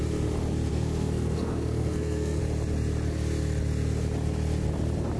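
Small outboard motor running steadily under way, a constant low drone, over wind and choppy water. It cuts off abruptly near the end.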